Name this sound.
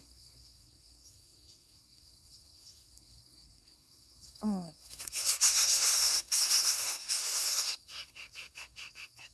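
bird chicks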